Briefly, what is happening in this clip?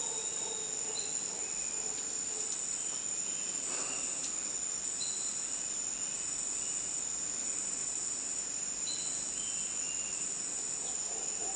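Tropical forest insect chorus.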